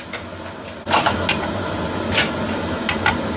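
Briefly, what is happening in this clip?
Empty glass mugs set down on a metal-handled serving tray.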